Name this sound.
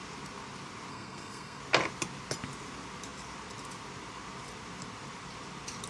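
hand tools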